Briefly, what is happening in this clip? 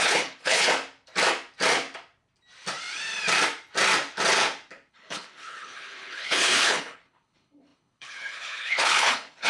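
Cordless drill driving screws into a plywood panel.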